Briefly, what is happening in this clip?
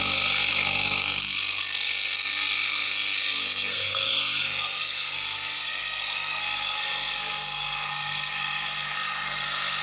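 Electric straight-knife cloth cutting machine running steadily, its upright blade cutting through a thick stack of fabric layers.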